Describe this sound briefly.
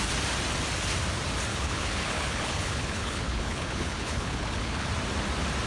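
Loud, steady noise of wind and rain on the microphone.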